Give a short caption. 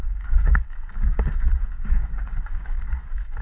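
Mountain bike descending a dirt trail: wind rumbling on the camera microphone, with the tyres crunching over dirt and the chain and frame clattering over bumps.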